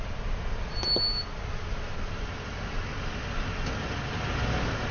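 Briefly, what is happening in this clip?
Toyota pickup truck's engine running with a low rumble as the truck rolls slowly over asphalt.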